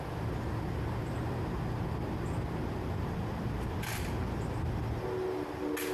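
Two sharp clicks about two seconds apart over a low steady rumble.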